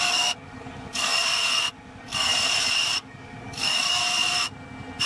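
Toe of a skew chisel cutting tread grooves into a spinning wooden toy wheel on a lathe: a scraping cut repeated about four times, each under a second long, with short pauses between in which only the lathe's quieter running is heard.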